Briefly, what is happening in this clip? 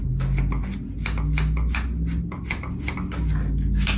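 A clay scraping tool rasping over the wet, coil-built wall of a clay cup in quick, repeated short strokes.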